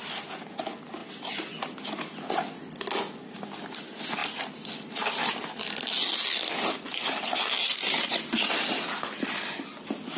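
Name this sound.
canvas tearing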